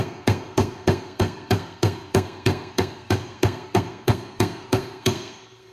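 A small hammer tapping a metal step wedge into the top of a hatchet handle through the head's eye, in steady strikes about three a second, each with a short metallic ring. The strikes stop about five seconds in. The wedge is being driven to spread the handle wood front to back and seat the head tight.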